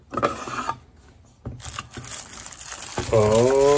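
The sliding wooden lid of a watch box scrapes open, then the plastic bag wrapping the watch crinkles as it is handled. Near the end a short wordless sound from a man's voice, falling then holding in pitch, is the loudest thing heard.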